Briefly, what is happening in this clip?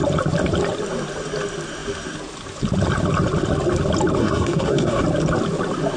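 Scuba diver's exhaled bubbles from the regulator, heard underwater.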